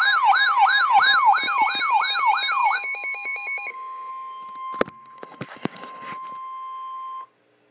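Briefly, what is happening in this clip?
NOAA weather alert radio sounding its alarm for a severe thunderstorm warning.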